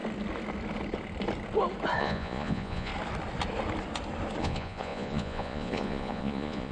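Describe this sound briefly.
Mountain bike rolling along a dirt singletrack: tyres crunching over dirt and the bike rattling over bumps.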